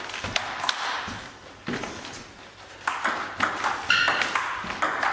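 Table tennis rally: the ball clicking off the bats and bouncing on the table. There are a couple of taps about half a second in, then a quick exchange of about three hits a second from about two and a half seconds in.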